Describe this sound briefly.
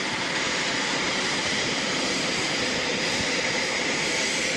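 Eurofighter Typhoon's twin jet engines running at taxi power: a steady, loud rush with a high whine over it.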